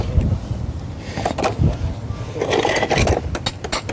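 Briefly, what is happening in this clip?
Light, irregular clinks and knocks of a farrier's metal tools and a steel horseshoe being handled.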